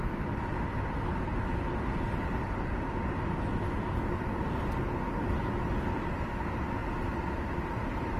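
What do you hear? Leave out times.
Steady road and engine noise inside a car cruising at highway speed: an even low rumble of tyres and engine with a faint steady tone above it.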